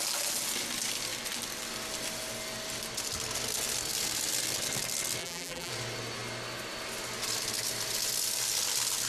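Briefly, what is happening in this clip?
Gray Shark vacuum running with its brushroll on over a mess of small scattered pieces.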